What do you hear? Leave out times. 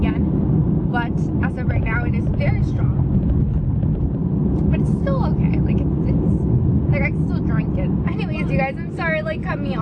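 Steady road and engine noise inside a moving Mercedes-Benz car's cabin, with a voice coming and going over it.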